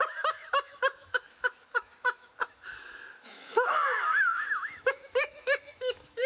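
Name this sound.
laughter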